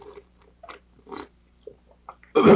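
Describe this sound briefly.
A man swigging whiskey from a bottle: faint gulping, a few small clicks of the bottle and cap.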